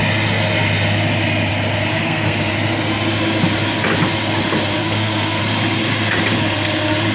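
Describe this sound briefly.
Tracked excavator's diesel engine running steadily as it clears forest ground. A constant low drone carries some wavering higher tones over it.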